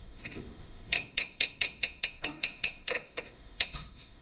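Quick run of about a dozen sharp metallic clicks, about four a second, from a hand tool working against a metal scooter engine part.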